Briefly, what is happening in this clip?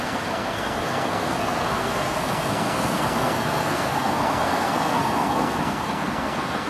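Tatra KT4 articulated tram rolling along street track amid passing road traffic.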